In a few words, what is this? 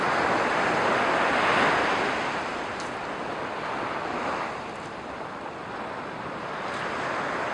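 ocean waves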